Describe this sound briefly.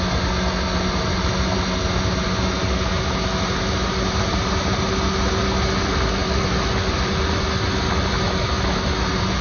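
Honda CB1000R inline-four engine running steadily at highway cruising speed, a constant drone under heavy wind and road rumble.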